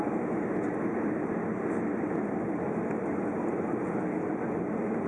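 Steady cabin noise of an Airbus A320 in flight on its arrival descent: an even rush of jet engine and airflow noise heard from a window seat inside the cabin.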